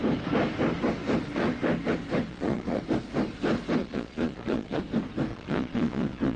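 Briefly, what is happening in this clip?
Great Southern-built 0-6-2 tank steam locomotive working a train.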